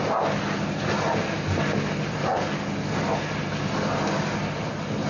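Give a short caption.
Wooden spoon stirring cooked minced-meat filling in a large pot, mixing in chopped parsley.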